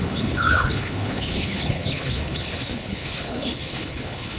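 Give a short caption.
Birds calling.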